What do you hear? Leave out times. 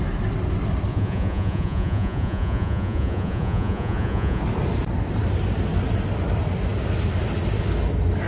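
Glutton battery-electric street vacuum running, its suction hose drawing air with a steady rushing noise as the nozzle is swept over the pavement picking up leaves and litter.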